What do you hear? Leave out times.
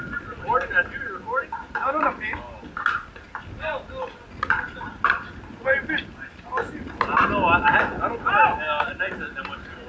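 Pickleball paddles striking a plastic ball: sharp pops at irregular intervals through a rally, with voices talking in the background.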